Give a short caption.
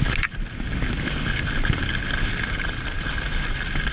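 Skis sliding and scraping over packed snow at speed on a downhill run, with wind rumbling on the action-camera microphone.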